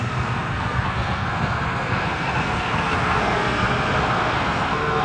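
Emergency vehicle siren sounding over a loud, steady rumbling noise.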